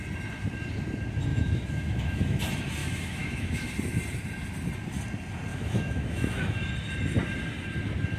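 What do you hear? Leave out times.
Loaded coal train's hopper cars rolling past: a steady low wheel rumble that swells and eases, with scattered clanks and clicks from the wheels and couplers. A steady high ringing tone runs through it.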